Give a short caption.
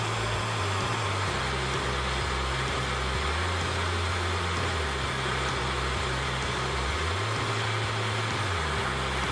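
Gas blowtorch flame hissing steadily as it heats a twisted steel rod to red heat for bending.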